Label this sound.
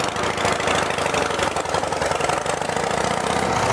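motorcycle engine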